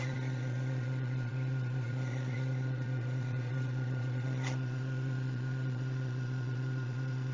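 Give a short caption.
Steady low electrical hum.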